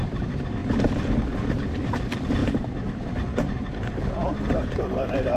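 Wind buffeting the microphone and a low rumble from an electric unicycle riding over a rough dirt path, with scattered clicks and knocks from the bumpy ground.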